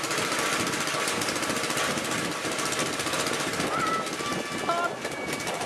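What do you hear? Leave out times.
The single-cylinder, air-cooled engine of a 1920 Briggs & Stratton Flyer's rear motor wheel running with a rapid, even popping exhaust.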